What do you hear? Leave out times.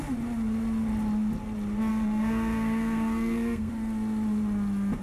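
Honda race car's engine heard from inside the cockpit on track. It runs hard.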